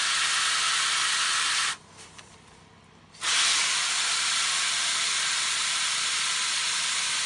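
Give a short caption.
Garden hose spray nozzle on its shower setting spraying water into an empty black plastic seed tray, a steady hiss.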